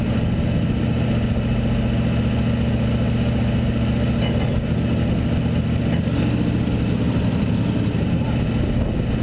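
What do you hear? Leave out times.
Off-road rock crawler engine running steadily at low revs, a constant low drone with small shifts in pitch as the vehicle crawls over rocks.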